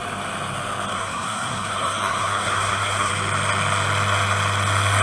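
Wahl Balding Clipper, an electric hair clipper, buzzing steadily with a low hum as its blade shears short hair close to the scalp. The buzz grows gradually louder.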